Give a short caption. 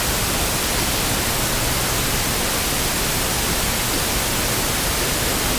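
Steady, even hiss of the recording's own noise floor.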